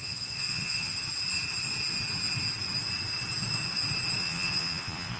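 Altar bells ringing at the elevation of the consecrated host, the bell that marks the consecration. High, steady ringing tones stop just before the end.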